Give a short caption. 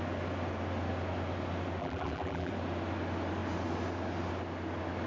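NJ Transit ALP-45DP locomotive pulling a commuter train away under diesel power, running loud and steady with a low hum.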